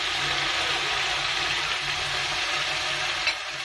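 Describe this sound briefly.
Rui fish head and masala sizzling in a nonstick wok, a steady hiss.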